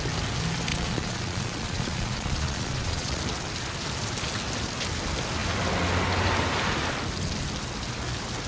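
Steady rain falling on a wet street, with a low steady hum underneath; the rain swells slightly about six seconds in.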